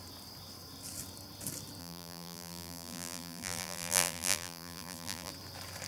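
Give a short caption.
A steady high-pitched insect drone, like crickets.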